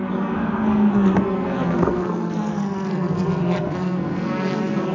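Race car engine running with a steady note that swells and rises slightly about a second in, then settles back.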